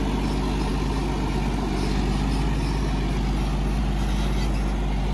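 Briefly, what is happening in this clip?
John Deere farm tractor's diesel engine running at idle.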